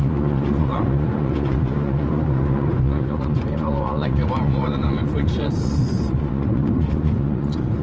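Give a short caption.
Steady engine and road noise heard from inside the cabin of a small van while it drives.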